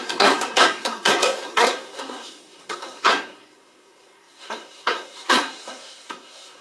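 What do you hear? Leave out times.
Kitchen tap running into a stainless steel sink while a wok is washed out.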